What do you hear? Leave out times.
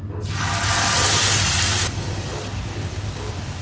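Besan-battered green chilli hitting hot ghee in a frying pan.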